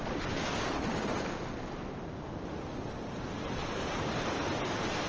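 Sea waves washing, a steady rush of surf that swells about half a second in and again near the end.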